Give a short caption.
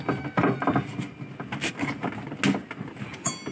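Irregular metallic clicks and knocks of hand tools turning and seating the fixing screws of a washing machine's gearbox in its steel mounting plate.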